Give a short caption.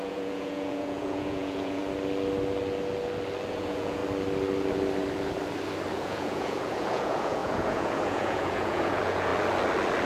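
Helicopter flying by.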